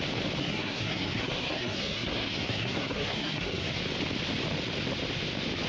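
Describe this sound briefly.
Wind rushing over the microphone, mixed with road and engine noise from a 2003 Harley-Davidson V-Rod's liquid-cooled Revolution V-twin cruising at a steady speed. There is no revving or gear change; the level and pitch hold steady throughout.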